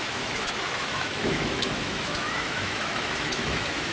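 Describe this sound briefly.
Steady heavy rain.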